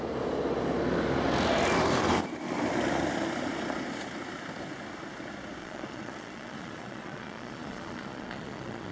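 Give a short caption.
Road traffic passing.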